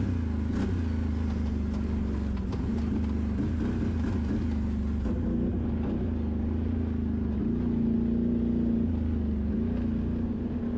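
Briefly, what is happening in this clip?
Can-Am Outlander XMR 1000R ATV's Rotax V-twin engine running under way.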